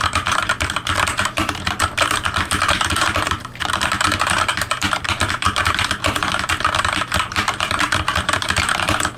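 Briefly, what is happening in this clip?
Typing on a Logitech K835 TKL aluminium-top mechanical keyboard with TTC Red linear switches: a dense, continuous clatter of keystrokes.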